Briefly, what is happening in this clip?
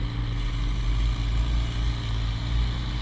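ATV engine running at low speed while riding a dirt trail, a steady low drone that shifts in pitch a couple of times as the throttle changes.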